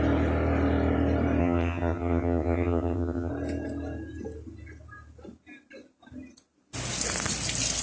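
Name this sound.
running water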